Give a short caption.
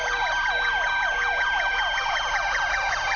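Many fire engine sirens sounding together as a column of fire trucks drives past: overlapping fast-warbling and wailing tones.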